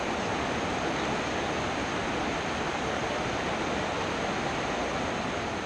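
Steady rush of a rocky mountain trout stream flowing over rocks and riffles, an even, unbroken water noise.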